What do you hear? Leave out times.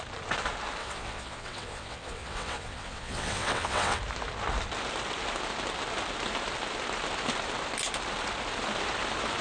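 Steady rain pattering on tent fabric, with occasional sharp clicks and knocks as the metal legs of a folding camp cot are fitted into place.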